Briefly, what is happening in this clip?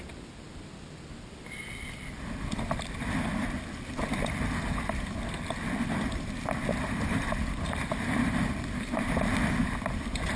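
Sea kayak paddle strokes.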